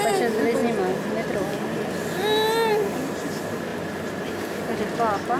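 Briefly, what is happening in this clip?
A ZiU trolleybus passes close.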